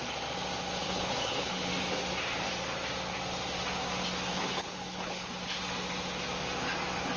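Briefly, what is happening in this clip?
Automatic plastic-cap assembly machine running: a steady machine hum with a dense, continuous mechanical clatter.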